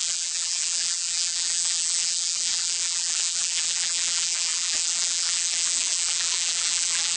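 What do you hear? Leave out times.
Angle grinder fitted with a sanding disc, running steadily.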